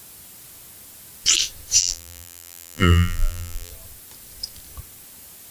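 A man with a heavy cold sniffs twice, then gives a loud cough lasting about a second, about two and a half seconds in.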